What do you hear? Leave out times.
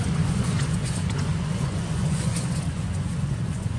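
Dry leaves crackling and rustling as young macaques tussle on the leaf-littered ground.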